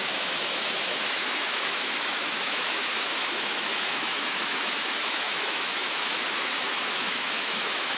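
Steady, dense hiss of a night insect chorus, with one high-pitched insect call repeating about every second and a half.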